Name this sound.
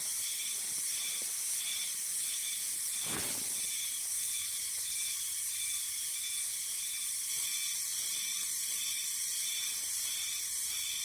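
hiss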